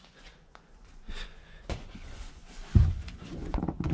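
Hard plastic interior trim panel being forced into place by hand: scattered plastic clicks, creaks and rustling, with a heavy thump about three seconds in as it is pushed home.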